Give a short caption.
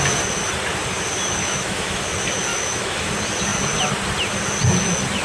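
An insect trilling outdoors.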